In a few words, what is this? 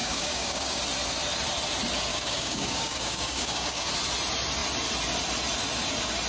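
hiss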